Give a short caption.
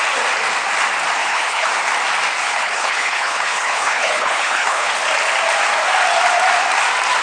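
Concert-hall audience applauding steadily.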